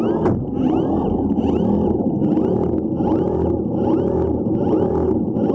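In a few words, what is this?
electric motor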